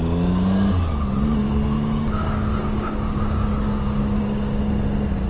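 Triumph Speed Triple's three-cylinder engine under way, its pitch rising for about the first second as it accelerates, then settling into a steady run.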